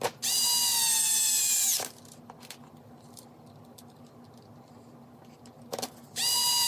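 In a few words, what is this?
electric screwdriver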